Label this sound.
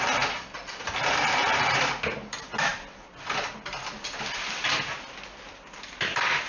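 sewing machine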